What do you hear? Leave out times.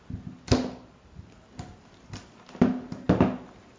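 Hands working the copper windings of an electric fan motor's stator: irregular clicks, scrapes and crinkling of wire, with a few sharper snaps among them.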